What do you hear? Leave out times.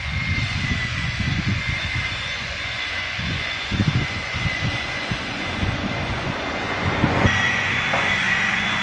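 Construction-site machinery.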